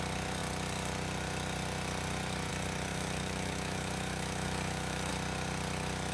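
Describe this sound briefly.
Small gasoline engine of a towable log splitter running steadily at idle, its pitch unchanging.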